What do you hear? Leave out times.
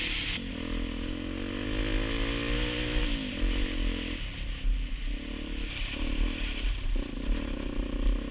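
Dirt bike engine running under way on a gravel road: the pitch climbs as it accelerates and drops back at each gear change, several times over.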